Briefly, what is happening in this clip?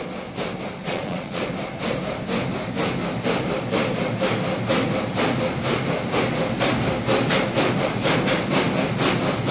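Multi-blade frame saw (gang saw) in a traditional sawmill.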